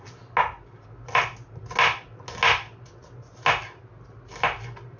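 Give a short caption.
Kitchen knife chopping ingredients on a plastic cutting board.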